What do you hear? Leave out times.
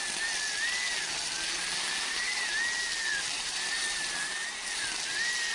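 Greenworks 40V cordless string trimmer running steadily, its electric motor and spinning nylon line cutting through grass and weeds. A high whine wavers up and down in pitch as the line meets the growth.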